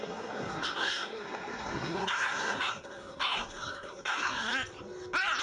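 Staffordshire bull terrier puppies play-fighting, yapping and barking in short high-pitched bursts about once a second.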